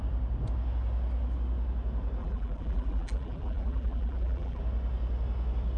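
Boat engine running with a steady low rumble that pulses evenly several times a second. Two brief clicks sound about a second in and again past the middle.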